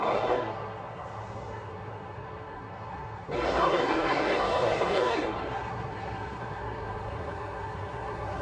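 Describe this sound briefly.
Norfolk Southern freight locomotive's air horn sounding the grade-crossing signal, long, long, short, long, over the rising rumble of the approaching double-stack container train.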